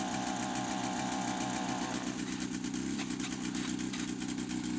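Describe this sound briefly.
Portable fire pump's small petrol engine running steadily.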